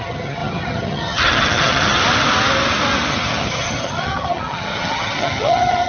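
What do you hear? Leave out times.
Pneumatic drop-tower ride releasing compressed air.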